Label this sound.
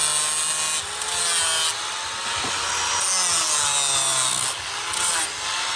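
angle grinder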